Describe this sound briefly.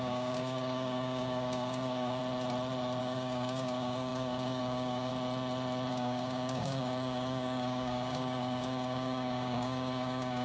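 Gas-shielded welding arc running steadily along the inside seam of a steel shell on an automatic longitudinal seam welder: a continuous buzz with a hiss.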